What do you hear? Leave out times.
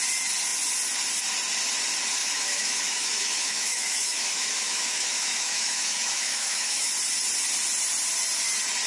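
Sawmill band saw running steadily and cutting a log lengthwise: a loud, constant machine noise with a few steady high tones over a hiss.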